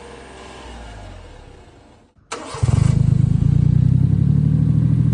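Honda Acty mini truck's 660 cc three-cylinder engine idling quietly through its stock exhaust, its engine speed drifting down. After a brief gap, the same engine idles much louder and deeper, with a steady low drone, through a stainless Wirus Win aftermarket muffler.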